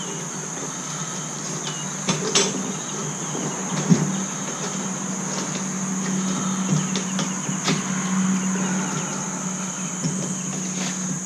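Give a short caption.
Scattered clicks and knocks as a 2004 Pontiac Grand Am's fuel pump module is handled and fitted into the fuel tank opening, over a steady high insect buzz and a low hum.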